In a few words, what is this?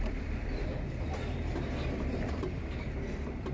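truck engine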